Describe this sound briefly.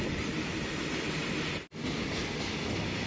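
A freight train of open steel wagons passing close alongside the platform, making a loud, steady rolling noise of wheels on rails.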